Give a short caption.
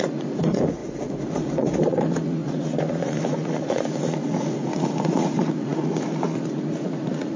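Paper being folded and handled, with short rustles, crinkles and light taps.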